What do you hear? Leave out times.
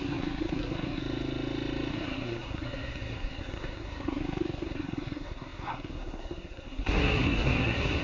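Yamaha XT250 dual-sport motorcycle's single-cylinder engine running on a dirt trail.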